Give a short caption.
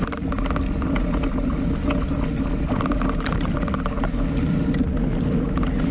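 Mountain bike riding fast down a gravel forest trail: steady wind rumble on the microphone over the hiss of knobbly tyres on loose gravel, with short knocks and rattles as the bike hits bumps.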